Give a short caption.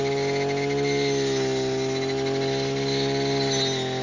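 Backpack engine of a shaft-type wheat reaper running steadily at high speed.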